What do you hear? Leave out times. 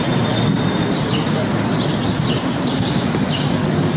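Birds chirping repeatedly in short, irregular calls.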